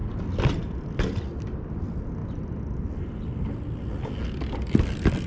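Steady low rumble of outdoor city noise on a ground-level action camera's microphone, broken by a few sharp knocks, two of them close together near the end.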